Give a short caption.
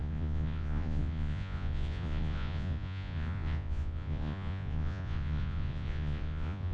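Wind buffeting the microphone while riding a mountain bike on a rough trail: a dense, steady low rumble, with scattered light rattles and crunches from the bike and the trail surface.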